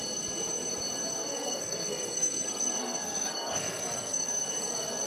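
Building fire alarm sounding a steady high-pitched tone that does not let up, the signal to evacuate, with people's voices underneath.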